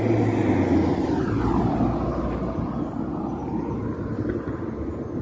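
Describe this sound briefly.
A Volkswagen New Beetle driving past.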